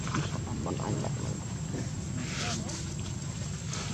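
Outdoor background with a steady low hum, faint voice-like sounds in the first second and a few short animal calls, with a brief noisy burst about two and a half seconds in.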